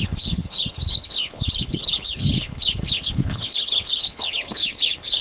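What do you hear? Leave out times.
Small songbirds in a hedge chattering, with many quick chirps overlapping.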